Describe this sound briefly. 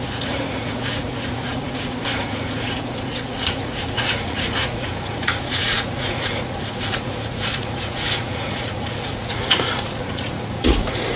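Chef's knife cutting the rib bones off a raw prime rib roast: soft slicing and scraping along the bones, with scattered clicks and taps of the blade against a wooden cutting board.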